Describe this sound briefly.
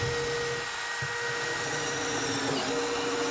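DeWalt 12V Xtreme hammer drill in drill mode on speed one, running steadily under load as a twist bit bores holes through a wooden board. The motor note dips and thins briefly a few times as the bit loads up and breaks through.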